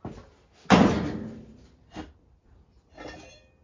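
A single loud heavy clunk about a second in, ringing away over about a second, as metal parts knock together during removal of a classic Mini's engine from its subframe. It is followed by a lighter knock and a brief scrape.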